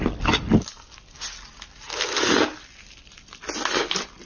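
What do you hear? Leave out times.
Close-miked eating.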